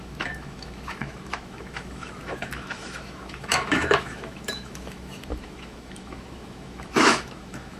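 Someone eating from a stainless steel bowl: chewing, with scattered light clicks of a spoon and chopsticks against the bowl and a short louder noise of utensil on bowl about six and a half seconds in.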